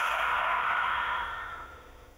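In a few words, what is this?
breathing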